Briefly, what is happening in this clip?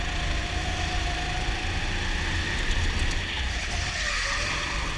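Go-kart engine heard from the driver's seat, running hard through a lap, its pitch climbing several times as it accelerates out of the corners and dropping back into them.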